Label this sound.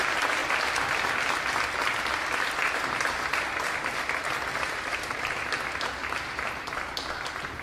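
crowd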